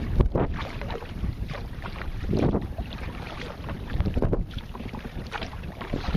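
Wind buffeting the microphone over water lapping and splashing around a sea kayak under sail, with brief louder surges about every two seconds.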